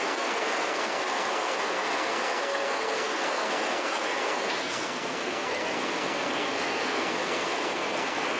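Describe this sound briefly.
Inside an R160 subway car running between stations in a tunnel: the steady loud rumble and rush of the wheels on the rails.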